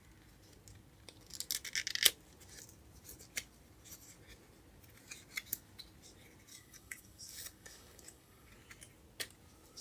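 Small paperboard carton of Maggi chicken stock cubes being opened by hand: a burst of cardboard rustling and scraping about two seconds in, then scattered faint clicks and rustles as the box and its foil-wrapped cubes are handled.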